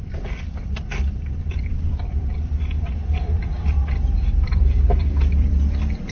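Chewing a crispy fried egg roll with the mouth closed: soft, irregular crunches and clicks. Under it, a low rumble swells about a second in and stops about six seconds in.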